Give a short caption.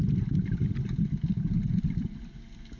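Scuba diver's exhaled breath bubbling out of the regulator.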